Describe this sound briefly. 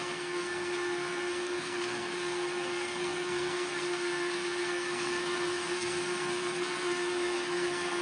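Krone BiG X 700 forage harvester chopping maize, its engine and chopping drum running steadily at work, with the tractor alongside also running.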